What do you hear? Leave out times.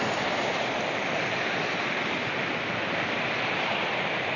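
Steady rush of a waterfall and its rapids pouring over rocks.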